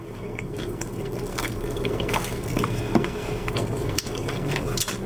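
Eating at the table: a fork clicking against a plate a few times over wet, saucy sounds of Alfredo-sauced pasta being eaten close to the microphone.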